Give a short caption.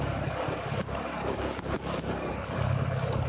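Motorcycle engine running at road speed, with wind rushing over the microphone.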